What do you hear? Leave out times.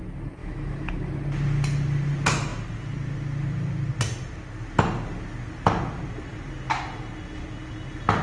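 Heavy cleaver chopping meat on a wooden stump block.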